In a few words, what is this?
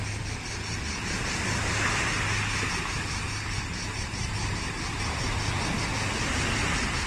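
sea waves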